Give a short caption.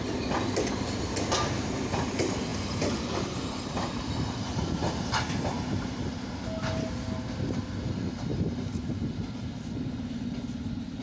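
A passenger train rolls past with its wheels clacking over the rail joints at irregular intervals over a steady low hum.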